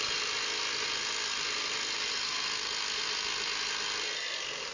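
A power tool running steadily for about five seconds, starting abruptly and stopping near the end.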